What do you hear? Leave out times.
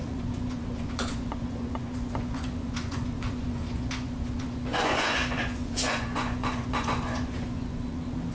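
Peregrine falcon eating quail: scattered small clicks and crunches as its beak tears at the meat.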